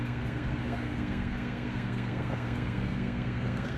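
A steady low machine hum made of a few fixed low tones over a soft hiss.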